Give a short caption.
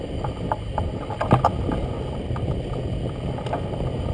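Low, steady wind rumble with scattered small clicks and rustles of clothing and gear against the basket rim as a jumper climbs over the edge of a hot air balloon basket.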